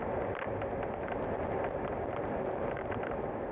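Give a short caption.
Inside the cab of a 1987 Ford Ranger pickup with a 2.9L Cologne V6 on the move: steady engine and road noise with scattered clicks and rattles.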